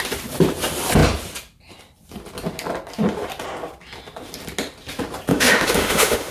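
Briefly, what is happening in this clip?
Large cardboard box being opened by hand: cardboard and tape scraping and rustling as the flaps are worked open.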